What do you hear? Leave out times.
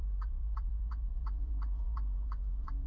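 Semi-truck diesel engine running at low speed, heard inside the cab as a steady low drone.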